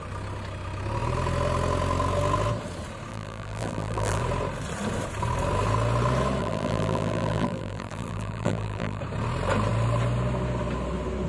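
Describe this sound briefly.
JCB 3DX backhoe loader's diesel engine running under hydraulic load, revving up and dropping back again and again as the front loader bucket digs into a sand pile and lifts, with a few sharp knocks from the bucket and arms.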